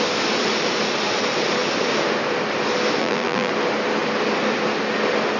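R32 subway train standing at an underground platform, giving a steady rushing hiss with a faint steady hum underneath.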